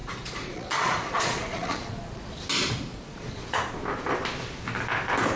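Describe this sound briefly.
Cardboard shipping box being cut open with a knife, its packing tape slit and torn.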